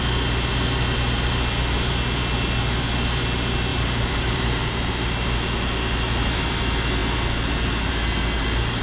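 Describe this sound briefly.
LDV G10 van's turbocharged petrol engine running on the move, heard from inside the cabin, with a steady high-pitched whistle over the engine and road noise. The owner puts the annoying whistle down to the engine's turbo.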